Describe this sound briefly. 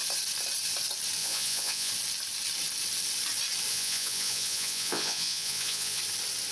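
Diced bacon frying in hot butter with garlic and chilli peppers in a stainless steel pan: a steady sizzle with fine crackling. The bacon cubes have just gone into the hot fat.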